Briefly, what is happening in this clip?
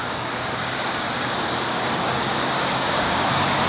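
A vehicle passing.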